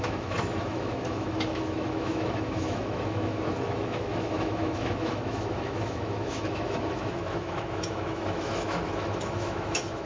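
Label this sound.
machine shop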